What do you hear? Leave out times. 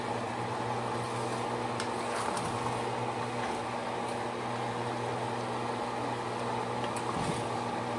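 Steady electric motor hum with a pot of yellow rice simmering on the stove.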